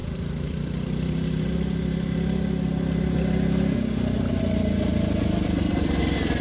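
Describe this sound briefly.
Small single-cylinder petrol engine of an 80cc go-kart running as it drives across grass.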